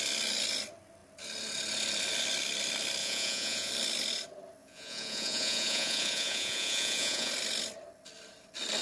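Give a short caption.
Woodturning on a lathe.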